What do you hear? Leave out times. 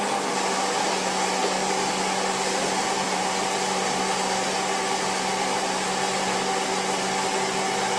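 Countertop blender running at full speed, puréeing a thick corn soup. It gives a loud, even whir that holds the same pitch throughout.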